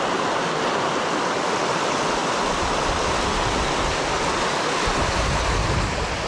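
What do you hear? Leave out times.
Mountain stream running over rocks and through shallow riffles: a steady rush of water.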